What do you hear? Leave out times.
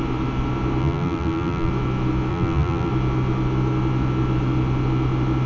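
Boeing 757-200 engines and airflow heard inside the passenger cabin during the climb after takeoff: a steady drone with a strong low hum and an even rush of noise.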